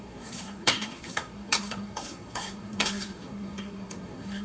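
A utensil scraping and clinking against a glass trifle dish as pudding is spread in, with a few sharp clinks about one, two and three seconds in.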